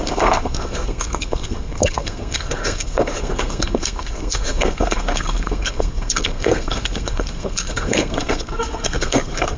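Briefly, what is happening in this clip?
Close-miked eating sounds: irregular crackles and clicks as shrimp shells are peeled and the meat is bitten and chewed, with wet mouth sounds.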